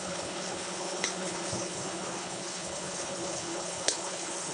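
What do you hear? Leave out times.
Makchang (intestine) pieces sizzling and frying in a hot pan, a steady crackling hiss, with a few sharp clicks.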